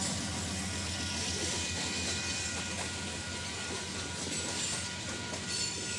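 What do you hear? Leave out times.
Union Pacific grain train passing close by, wheels clacking and rattling over the rails, while a locomotive horn sounds steadily on top.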